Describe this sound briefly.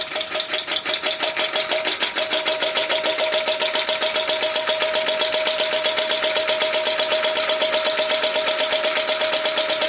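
Homemade Stirling engine with a copper-pipe piston and heavy iron flywheel, running with a fast, even mechanical clatter.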